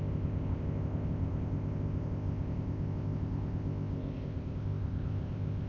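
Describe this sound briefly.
Single-engine propeller plane's piston engine droning steadily, heard from inside the small cabin with air rushing past.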